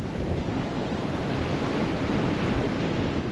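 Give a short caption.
Ocean waves breaking on a shore.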